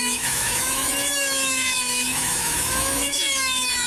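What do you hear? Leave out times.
Handheld electric wood planer running and cutting along a wide board in repeated passes.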